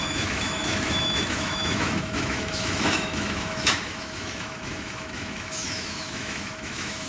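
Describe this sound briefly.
Double-line heat-sealing and heat-cutting T-shirt bag making machine running.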